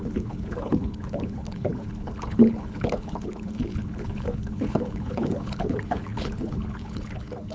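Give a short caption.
Boat motor humming steadily at a low, even pitch, with small clicks and knocks of fish and tackle being handled in an aluminium boat.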